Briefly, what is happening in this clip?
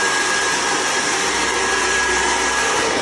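Small electric wheat cleaning machine running steadily: motor hum and whir with grain rushing through the sieve and pouring out of the chute.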